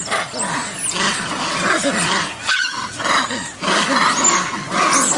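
Long-tailed macaques calling: a dense run of short, overlapping calls, several sliding down in pitch, broken off abruptly about two and a half seconds in and again just before the end.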